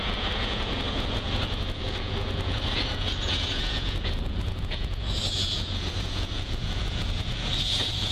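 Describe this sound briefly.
Class 43 HST power car's MTU diesel engine working as it pulls the train away past the platform: a loud, steady low rumble.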